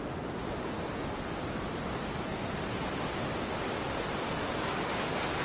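Steady rushing noise of wind and sea at an offshore cable-laying vessel, swelling slightly near the end.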